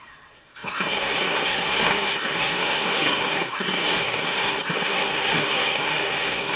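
Sewing machine starting about a second in and running steadily, stitching a strip of cloth along the edge of a fabric piece.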